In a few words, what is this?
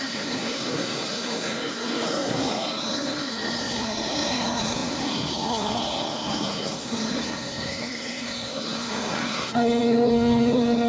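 wood planer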